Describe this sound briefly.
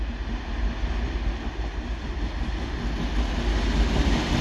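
Passenger train hauled by a TEP70BS diesel-electric locomotive approaching and passing at speed.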